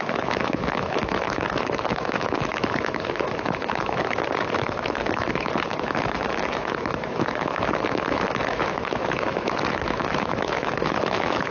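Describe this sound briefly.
Container wagons of a long freight train rolling past on the track, mixed with a steady, dense crackle of rain.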